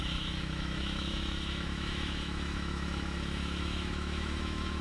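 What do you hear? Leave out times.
Go-kart engine running at speed, heard close up from on board the kart.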